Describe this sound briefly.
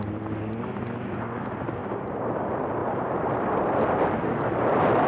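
BMW car being driven hard on snow, heard from a camera on its hood: the engine runs and changes pitch under throttle while wind and snow noise rush over the microphone.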